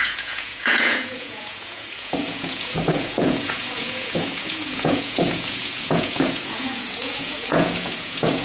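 Chopped onion sizzling in hot butter and oil in a nonstick wok as it softens without browning, stirred with a wooden spoon. The spoon strokes through the pan at a steady pace over a constant hiss, with two louder bursts about a second apart at the start.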